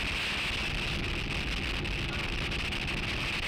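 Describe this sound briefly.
Outboard-powered motorboat running steadily at speed, loud, with the rush of its churning wake and wind on the microphone.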